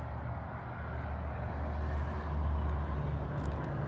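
Steady low hum of a motor vehicle engine running, swelling a little in the middle, with a few faint ticks near the end.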